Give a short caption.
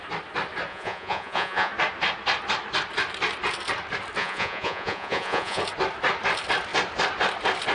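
South African Railways steam locomotive working hard, its exhaust beating in a fast, even rhythm of chuffs with steam hiss, growing steadily louder.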